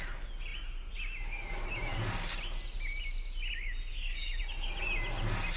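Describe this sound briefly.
Background ambience of small birds chirping continuously over a steady low hum.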